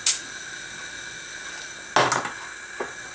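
Gas stove burner being lit, a few quick clicks at the start, then burning with a steady faint hiss. About one and a half seconds in, a stainless steel pot is set down on the burner's cast iron grate with one loud clunk, followed by a few light knocks as it is settled.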